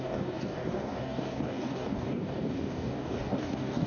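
Passenger coaches of a locomotive-hauled BLS train rolling past close by, the wheels clattering on the rails over a steady low rumble.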